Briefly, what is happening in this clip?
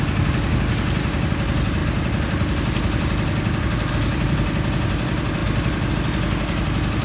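Steady low drone of an idling engine that runs on without change.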